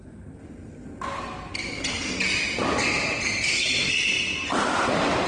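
Badminton rally: rackets hitting the shuttlecock and the players' feet on the court, beginning about one and a half seconds in, with one loud hit about four and a half seconds in.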